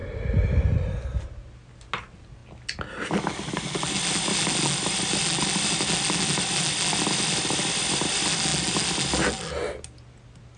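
A person blows out a short breath, then from about three seconds in draws a long, steady pull through a water-filled glass dab rig, the water bubbling and air rushing for about six seconds before it stops sharply.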